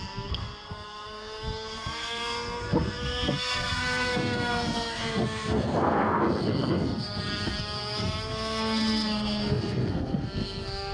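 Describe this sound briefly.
Ripmax Bossanova radio-controlled aerobatic model plane flying overhead on its .46–.53-size model engine, the engine note rising and falling in pitch as it throttles and manoeuvres. Wind rumbles on the microphone a few times.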